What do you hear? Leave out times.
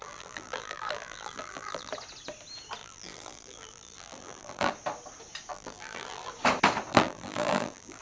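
Crickets chirring steadily and high.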